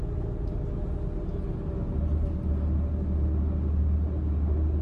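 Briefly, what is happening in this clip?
Cabin sound of a 2004 New Flyer D40LF diesel transit bus under way, its Cummins ISL engine and drivetrain running, with a whine that slowly falls in pitch.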